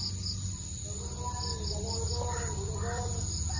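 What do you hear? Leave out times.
Insects singing in a steady high-pitched chorus, with short chirps repeating in groups of two or three, over a steady low rumble.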